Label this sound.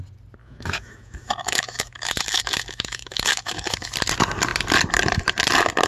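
card pack wrapper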